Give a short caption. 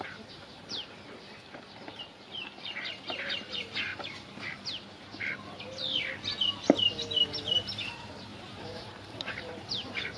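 Farmyard fowl.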